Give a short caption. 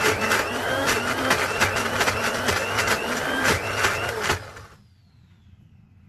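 Small electric blender chopping red chilies in its jar. A few faint clicks come first, as the lid is seated.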